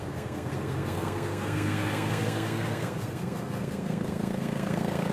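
A motor vehicle's engine running, its note changing about three seconds in.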